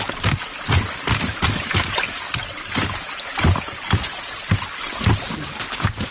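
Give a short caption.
Hand pruning saw cutting through a stick in a beaver dam.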